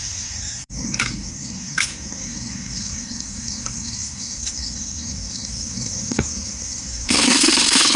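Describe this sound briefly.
Umarex M712 CO2 BB pistol firing.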